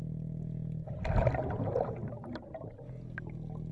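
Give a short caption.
Diver breathing underwater on a hookah regulator.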